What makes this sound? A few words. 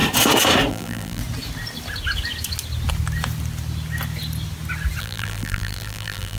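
grill lid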